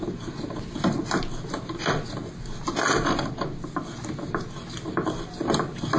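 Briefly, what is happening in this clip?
Channellock pliers gripping and turning the stem of a toilet supply shutoff valve that has no handle, metal scraping and clicking in irregular bursts as the water is shut off to the tank.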